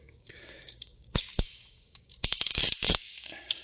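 Sharp clicks and crackling as a chafed throttle-body wiring harness, in a coiled-spring sheath, is worked by hand and with wire cutters, with a quick run of clicks about two and a half to three seconds in.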